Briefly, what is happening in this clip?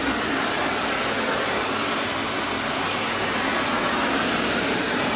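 Kärcher VC 3 Premium Plus 1100 W bagless canister vacuum cleaner running with a steady suction roar, its tone shifting slightly as the floor nozzle is pushed over the tiles.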